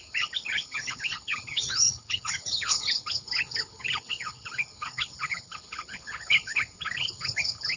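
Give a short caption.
Olive-winged bulbuls calling: a dense run of rapid chattering chirps.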